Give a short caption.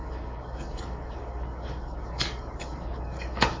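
A few short, sharp clicks and taps of tarot cards being handled and laid down on the table.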